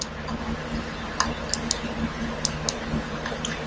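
About ten faint, irregularly spaced clicks of a computer mouse as the view is zoomed in, over a steady low background hum.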